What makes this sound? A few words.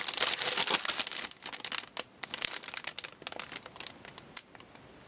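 plastic bag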